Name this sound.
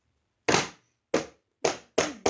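plastic box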